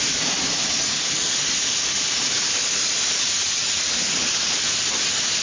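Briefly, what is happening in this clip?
Cordless electric pressure washer spraying a high-pressure water jet: a steady hiss.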